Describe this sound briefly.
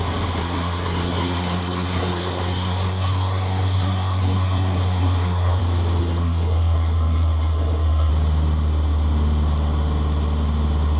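Engine and propeller noise of a light single-engine plane heard inside the cockpit: a loud, steady drone with a deep hum.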